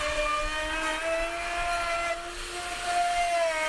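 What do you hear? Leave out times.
Handheld electric router running steadily as it trims the edge of a plywood kayak deck panel, its high whine wavering slightly in pitch as it cuts.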